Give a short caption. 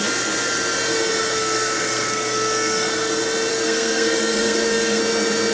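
High-speed electric motor running steadily with a strong hum, like a vacuum or power tool.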